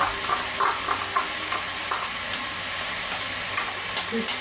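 A spoon scraping and tapping inside a small cup while scooping crushed tomatoes into a pan, giving irregular sharp clicks about every half second. A steady sizzle from the frying pan runs underneath.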